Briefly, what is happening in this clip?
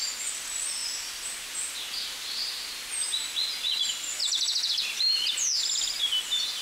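Woodland birdsong: several songbirds singing and calling, with many short high chirps, rapid trills and whistles overlapping throughout, over a faint steady hiss.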